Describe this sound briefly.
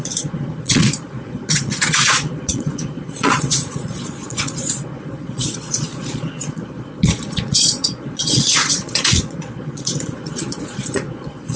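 Metal tongs and a knife clicking and scraping on raw chicken drumsticks as they are scored with small cuts, with drumsticks knocking into a plastic bowl: irregular clicks and knocks, a few sharper ones.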